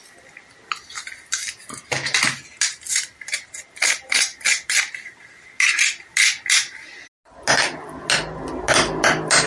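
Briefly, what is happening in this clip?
Kitchen utensil sounds.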